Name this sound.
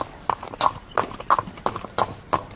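horse hooves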